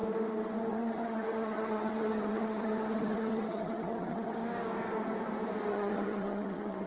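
A pack of BriSCA F2 stock cars racing, several engines running hard at once in a loud, steady drone with overlapping engine notes that waver slightly.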